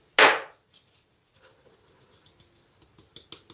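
A plastic flour sieve knocked and tapped over a steel mixing bowl while sifting flour: one sharp knock about half a second in, then from about three seconds in a run of quick light taps, about six a second, growing louder.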